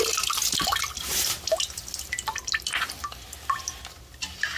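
Thin stream of flush water from a water-purifier filter's outlet tube pouring into a stainless steel pot, shut off within the first second. After that, scattered drops fall into the water in the pot.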